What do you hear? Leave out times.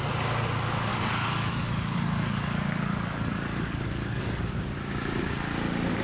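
Street traffic.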